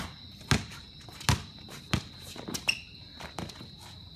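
A basketball dribbled on a concrete driveway: four hard bounces about two-thirds of a second apart, then lighter, quicker knocks as the play moves toward a shot.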